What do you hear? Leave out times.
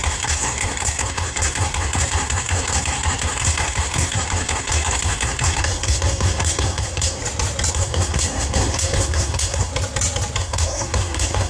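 Antique John Deere two-cylinder tractor engine being hand-started at the flywheel.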